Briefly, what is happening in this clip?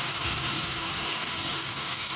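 Electric RC helicopter in flight: the high whine of its brushless outrunner motor and rotor.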